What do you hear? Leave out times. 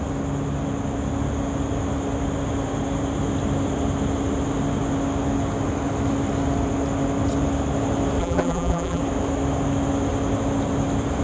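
A steady mechanical drone with a constant hum and a faint high whine, as from a running electric motor, with a few faint clicks over it.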